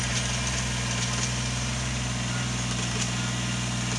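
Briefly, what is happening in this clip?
Diesel engine of compact earthmoving equipment running steadily.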